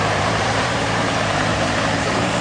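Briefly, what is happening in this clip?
Engine of an off-road jeep running under load as it drives through a flooded mud field.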